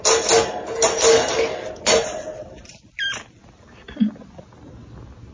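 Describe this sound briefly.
Kitten purring.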